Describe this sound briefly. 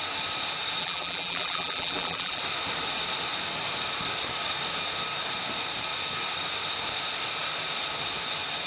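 F-35C Lightning II's single jet engine running while the jet sits on the carrier deck: a steady high-pitched turbine whine over a dense rush of jet noise.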